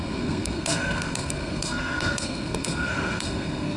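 Knife thinly slicing a carrot on a cutting board: sharp, irregular clicks about two a second as the blade goes through and meets the board.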